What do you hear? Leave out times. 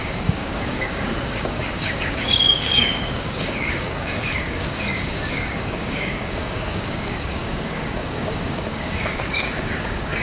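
Forest birds calling.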